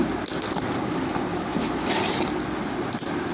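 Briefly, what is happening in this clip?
A cardboard shipping box being handled and torn open by hand: irregular scraping and rustling with scattered clicks.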